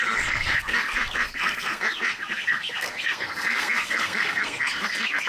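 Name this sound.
duck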